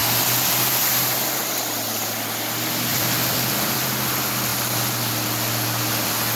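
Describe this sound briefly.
Steady rushing noise of floodwater with a low, even engine hum underneath.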